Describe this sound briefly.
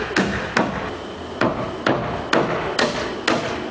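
Hammer driving nails into the wooden shed framing.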